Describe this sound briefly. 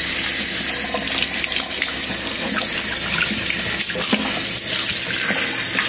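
Tap water running steadily into a stainless steel sink, pouring over a capuchin monkey's wet fur as he is bathed and rinsed.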